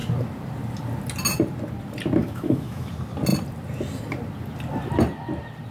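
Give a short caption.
Spoon and fork clinking against plates and bowls at a meal.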